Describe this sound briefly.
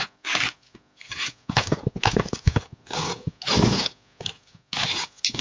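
Computer parts and their packaging being handled.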